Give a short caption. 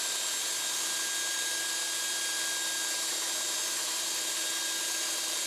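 Makita 9404 belt sander running at a constant speed while a strip of wood is held against its moving belt: a steady whine with no change in pitch or level.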